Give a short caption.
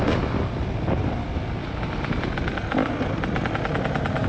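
Dirt bike engine heard close from the rider's helmet camera, revving up and dropping back over and over as it is ridden along a rough dirt trail.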